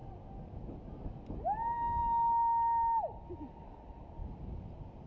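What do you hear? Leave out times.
Wind rumbling steadily on the microphone.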